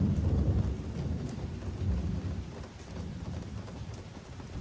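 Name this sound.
thunderstorm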